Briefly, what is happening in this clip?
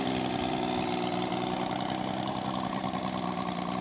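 Saito RD-450 four-stroke model aircraft engine, converted to spark ignition on petrol, running on its first run with a 24x10 wooden two-blade propeller.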